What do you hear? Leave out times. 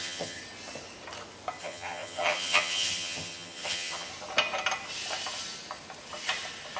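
Metal clinks, scrapes and clicks of hands working the regulator fitting on the valve of an oxygen cylinder.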